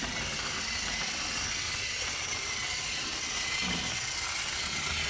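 Motorised Trackmaster Thomas toy train running along plastic track: the steady whirr of its small battery-powered electric motor, with a thin high whine.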